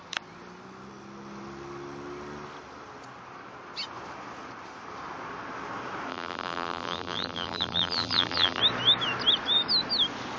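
Caged brown songbird singing a quick run of about a dozen sharp whistled notes, sliding up and down, starting about six and a half seconds in and lasting some three seconds. A few sharp clicks come near the start and again about three and a half seconds in.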